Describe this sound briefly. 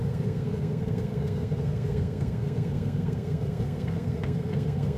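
A steady low mechanical hum and whir from a small motor, unchanging throughout.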